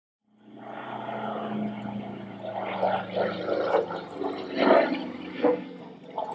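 Propeller airplane's piston engine running, coming in suddenly about half a second in after silence, a steady low drone with uneven surges.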